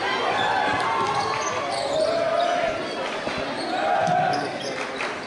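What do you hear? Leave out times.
Basketball dribbled on a hardwood gym floor.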